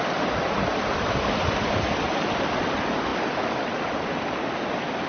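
Rushing water of a rocky mountain stream tumbling over boulders, a steady loud rush that cuts off suddenly near the end.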